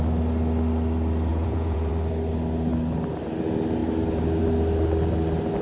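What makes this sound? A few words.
aircraft engine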